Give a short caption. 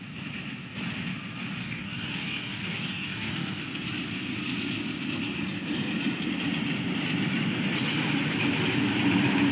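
Pakistan Railways AGE30 diesel locomotive 6009 hauling a passenger train past at speed.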